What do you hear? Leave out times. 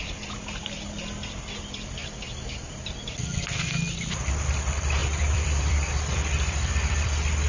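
Insects calling.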